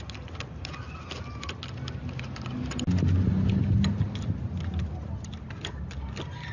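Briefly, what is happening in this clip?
Light metallic clicks and clinks of a screwdriver and loosened parts as a corroded handlebar switch housing is taken apart, over a steady low hum.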